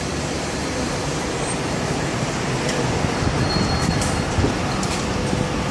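City street ambience: a steady low rumble with a faint steady hum, and a few soft knocks in the second half.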